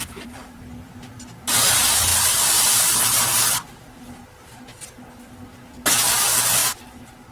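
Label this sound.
welder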